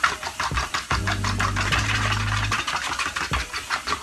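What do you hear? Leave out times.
A fork whisking raw eggs in a plastic bowl.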